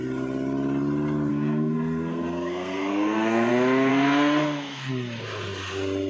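A vehicle engine revs up under load, its pitch climbing steadily for a few seconds. About four and a half seconds in it drops off, revs briefly again, and falls back near the end.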